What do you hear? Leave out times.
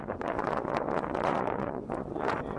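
Wind buffeting a body camera's microphone: a loud, gusty rumble.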